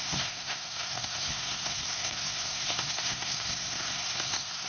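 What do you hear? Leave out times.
Diced calabresa sausage frying in a hot nonstick frying pan, in the fat it has released: a steady sizzling hiss full of small crackles, with the pieces stirred by a silicone spatula.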